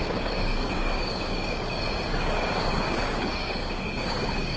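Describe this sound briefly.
Steady high chirring of crickets, faint and continuous, over quiet room tone.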